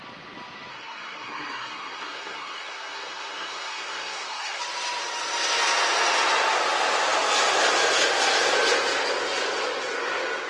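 Airbus A380 jet engines at take-off thrust on the take-off roll, a rushing roar with a whine that slowly falls in pitch. It swells to its loudest about six seconds in as the aircraft passes close, holds for a few seconds, then eases off.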